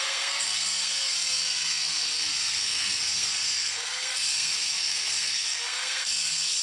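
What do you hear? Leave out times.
Angle grinder grinding the heads off the steel rivets on a BSA Bantam front brake backing plate.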